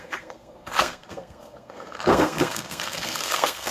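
A white USPS postal mailer crinkling and rustling as it is handled and pulled open, in irregular bursts, the loudest about two and a half seconds in.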